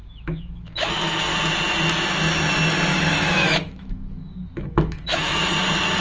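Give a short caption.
Tacklife 20V cordless drill driving wood screws into lumber.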